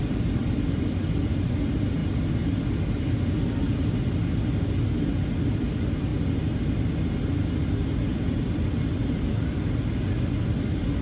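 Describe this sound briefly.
Steady low cabin rumble inside a Boeing 737-900ER in flight: its CFM56-7B turbofan engines running, along with airflow over the fuselage, heard from a window seat by the wing.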